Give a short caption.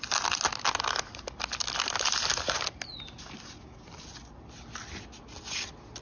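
Clear plastic sleeve of a pop-up greeting card crinkling and tearing as it is opened.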